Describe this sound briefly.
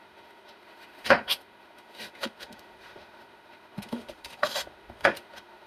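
Chef's knife cutting a red bell pepper on a wooden cutting board: irregular sharp knocks of the blade striking the board, some in quick clusters with pauses between, a few much louder than the rest.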